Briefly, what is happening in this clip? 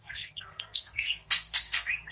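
Budgerigar chattering and warbling: a rapid, unbroken run of short chirps, squawks and clicks.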